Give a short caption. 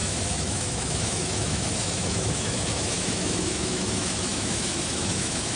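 Steady, loud hissing roar inside the cab of the Disneyland Railroad's Ward Kimball steam locomotive, with a low rumble underneath.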